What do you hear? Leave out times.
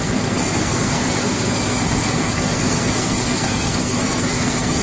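International 1150 grinder-mixer running steadily, its unloading auger pouring ground mixed feed out of the spout, over a steady engine hum.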